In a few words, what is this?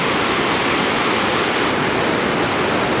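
waterfall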